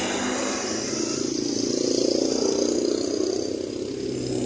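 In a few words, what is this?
motor scooter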